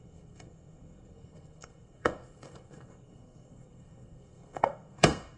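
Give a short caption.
Scattered knocks and clanks of a metal bundt cake pan being taken out of the oven and handled.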